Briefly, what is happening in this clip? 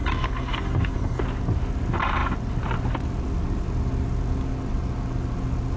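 Steady low mechanical drone of a working harbour.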